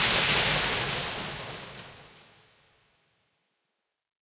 Water Puddle Splash
The artificial sound of a carwheel going through a rain puddle. Car sounds sold separately.
Could also be the sound of a single wave.
I made this just to try out a new compositing technique. More practice needed...
Its not perfect, but if you or anyone find it useful, I'll be extremely happy!
At least I get a participation ribbon... right? Right??
Personal note:
This is my first sound to pass 100 downloads. It might not be the world's most impressive milestone, but as someone who loves to manipulate, and play with sound, as well as give others the resources to create something creative of their own, it truly means alot to me. Knowing that over 100 people at this point, found my creation useful in some way, brings great joy to me. I wish you all good luck in your various exciting projects.
Take care, and stay creative.
(Milestone passed on 18th of May/2021)
car, ocean, wheel, waves, shore, beach, composite, puddle, splash, water, wave, rain, sea